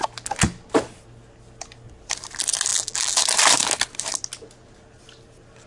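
A few light clicks and taps of a small hockey card box being opened, then the 2019-20 Upper Deck Ice card pack's wrapper torn open and crinkled for about two seconds in the middle.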